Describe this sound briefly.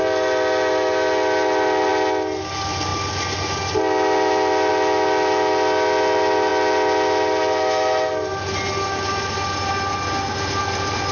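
CSX GE AC4400CW diesel locomotive's multi-chime air horn, sounded in several long blasts with brief gaps between them, heard while pacing the moving train. Low rumble and rail noise fill the gaps.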